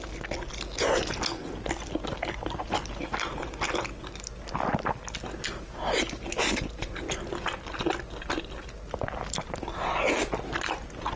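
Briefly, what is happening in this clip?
Close-up mouth sounds of a person eating braised fatty pork: chewing and biting, with irregular smacks and clicks throughout.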